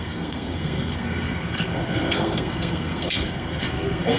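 A steady low mechanical hum with a few short clicks, the loudest about three seconds in.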